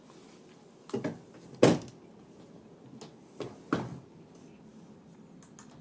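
A 2-litre plastic tea bottle being handled and turned over on a table: a few short knocks, the loudest about one and a half seconds in and two more around three and a half seconds in.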